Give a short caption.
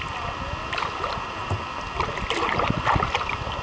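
Kayak paddle strokes splashing, with water dripping and lapping against the hull over a steady background hiss.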